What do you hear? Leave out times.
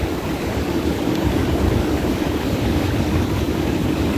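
A steady rushing noise with uneven low rumbling from wind buffeting the phone's microphone.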